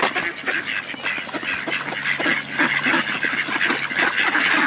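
A flock of mallard ducks quacking and chattering, with many short calls overlapping.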